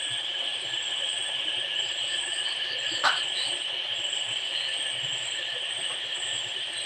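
Steady high-pitched chirring of a night insect chorus, with a higher trill that pulses on and off; a single sharp click sounds about three seconds in.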